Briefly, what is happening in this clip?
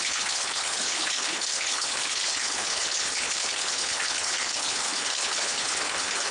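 Heavy rain falling steadily, with many individual drops ticking close by.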